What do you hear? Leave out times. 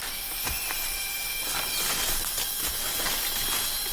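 Forest ambience with a steady high insect hum, broken by rustling and cracking of dry leaves and twigs as someone walks over leaf litter and handles branches.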